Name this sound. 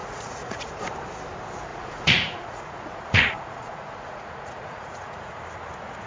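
swish sound effect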